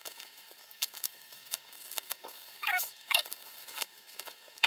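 Hard drives being unwrapped from bubble-wrap packaging, played back sped up: scattered crinkles and clicks, with short, high, squeaky chirps about three seconds in and a run of them near the end.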